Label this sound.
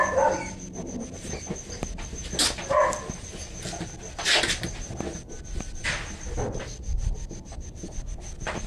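animal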